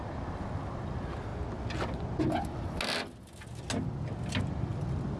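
A few sharp metal clicks and knocks about halfway through, the loudest two about half a second apart, as the hood of a 1956 Dodge pickup is unlatched and swung open, over a steady low background.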